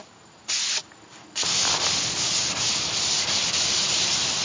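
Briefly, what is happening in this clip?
Hand sanding of bleached veneer with a sanding sponge.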